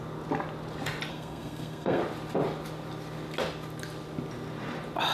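Close-miked drinking of water from a glass: a few clicking swallows and sharp knocks, the loudest two about two and two and a half seconds in, as the glass is drunk from and set down. A short breathy sigh near the end.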